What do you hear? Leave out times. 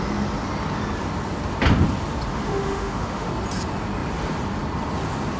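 Steady low hum of a motor yacht's engines running during a harbour manoeuvre.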